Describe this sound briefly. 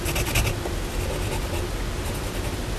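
Marker pen nib scratching across paper in many short, repeated strokes as rows of stripes are drawn.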